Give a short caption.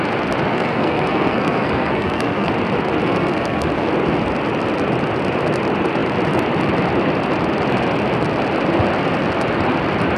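Fast-flowing floodwater rushing through a street, a steady, unbroken rush of water noise.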